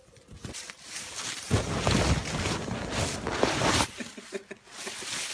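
Loud rustling and bumping of a handheld camera being rushed along, with scuffing steps. It swells about half a second in, runs for about two seconds and stops suddenly, leaving a few faint clicks.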